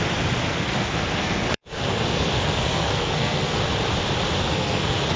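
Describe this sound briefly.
A fast, rough mountain beck rushing and churning over boulders in white-water cascades, a steady full rush of water.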